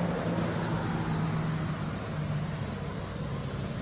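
Steady outdoor background noise: a constant high-pitched hiss over a low rumble, with a faint steady hum through the first half like a distant engine.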